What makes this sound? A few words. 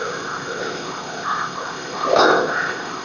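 golf shot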